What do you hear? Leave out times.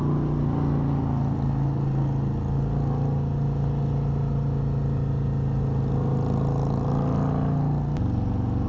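Harley-Davidson touring motorcycle's V-twin engine running under way, heard from the rider's seat.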